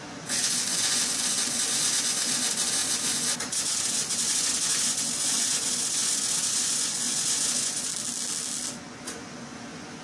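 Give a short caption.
Wire-feed welder laying beads on the car's floor-pan sheet metal: a steady hiss that stops and restarts between beads.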